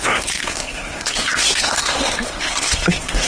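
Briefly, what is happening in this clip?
A small woodland stream trickling over leaves and stones, with irregular crackling of dry leaves and twigs as a dog moves about close by.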